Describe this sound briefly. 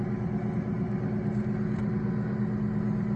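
Steady low machine hum with a constant drone, unchanging throughout.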